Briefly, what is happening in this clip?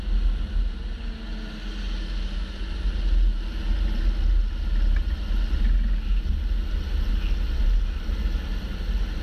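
John Deere 7930 tractor driving, its engine running steadily, with heavy low wind rumble on a microphone mounted on the tractor's bonnet.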